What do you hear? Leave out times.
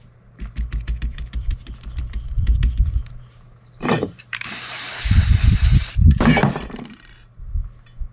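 A crumpled cloth dabbed quickly and repeatedly against wet spray paint on a board, with fingertips rubbing the surface, giving fast runs of soft scraping taps.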